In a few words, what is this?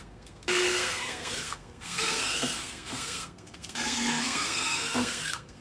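drill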